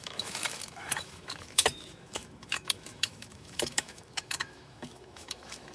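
Irregular sharp metallic clinks and rattles from a steel farm jack and its strap hardware being handled and set against a fence post.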